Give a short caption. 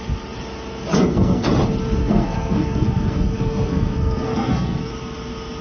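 Hydraulic straw baler running with a steady hum.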